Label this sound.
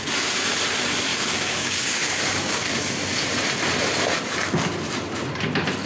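tap water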